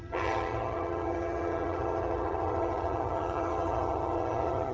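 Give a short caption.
Amtrak GE P42DC diesel locomotives passing close at speed, horn sounding.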